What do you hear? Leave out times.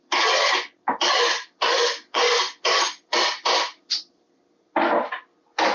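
Kitchen knife scraping chopped cilantro off a wooden cutting board into a bowl.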